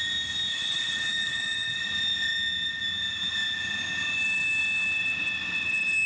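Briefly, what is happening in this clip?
A coal train's gondola cars rolling past, their wheels squealing in several steady high-pitched tones that slowly drift in pitch over a low rolling rumble.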